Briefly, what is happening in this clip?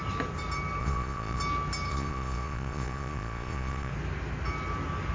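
Large tubular wind chime ringing in the breeze: its tubes are struck again and again, and the ringing tones overlap and carry on, over a low steady rumble.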